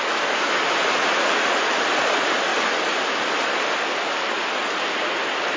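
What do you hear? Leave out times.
Small sea waves washing in over a rocky, stone-strewn shore.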